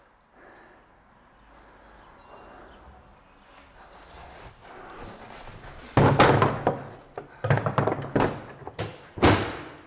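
A series of loud, hollow thunks as a ride-on mower's spring-loaded rear discharge flap and plastic body parts are handled and the flap falls shut. Quieter handling noise comes first, and the thunks fall in the second half.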